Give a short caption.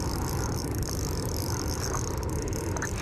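Spinning reel cranked steadily as a hooked bass is reeled in.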